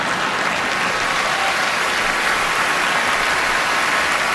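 Large theatre audience applauding steadily, with laughter mixed in.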